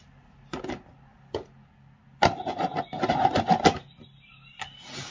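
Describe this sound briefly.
Plastic rice pot and its lid being handled.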